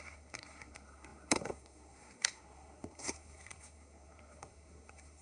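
A few sharp clicks and knocks from snowboard binding parts being handled, with a steady low hum underneath. The loudest knock comes about one and a half seconds in and a sharp click about a second later.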